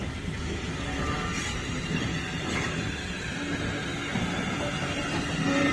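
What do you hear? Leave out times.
Small steam tank locomotive and brake van rolling past at low speed: a steady rumble and rattle of wheels on rail that grows louder as they pass, with light wheel squeal.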